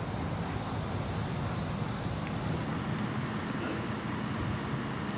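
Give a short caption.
Singing insects.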